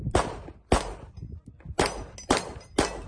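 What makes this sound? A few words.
pistol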